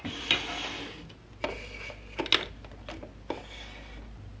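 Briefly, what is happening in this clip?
Hard plastic building blocks and marble-run track pieces clacking and clicking as they are handled and pressed together, in many separate knocks.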